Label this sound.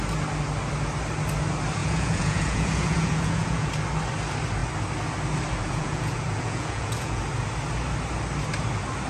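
ambient rumble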